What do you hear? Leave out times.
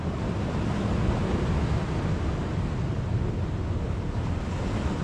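Sea waves breaking and washing up a sandy beach.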